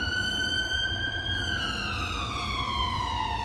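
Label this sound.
ambulance siren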